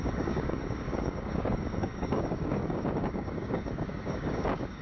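Diesel locomotive engine running close by: a loud, steady low rumble.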